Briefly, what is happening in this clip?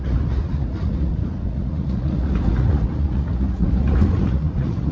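Running noise inside an X'Trapolis electric multiple unit moving at speed: a steady low rumble of wheels on rail.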